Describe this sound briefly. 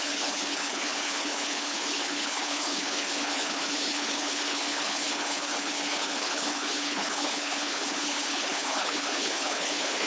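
PET bottle label separator and its feed conveyor running with bottles passing through: a steady, loud mechanical rush with a constant hum.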